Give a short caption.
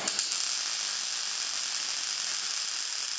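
MIG welder arc crackling and hissing as a bead is laid on a steel spacer bracket on an axle casing.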